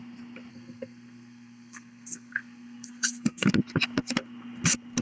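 A low steady hum, then from about three seconds in a quick, irregular run of about ten sharp clicks and knocks.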